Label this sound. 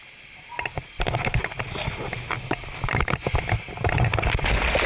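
wind and water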